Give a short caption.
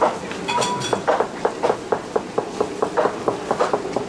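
Knife chopping through a stack of boiled pork rind onto a plastic cutting board.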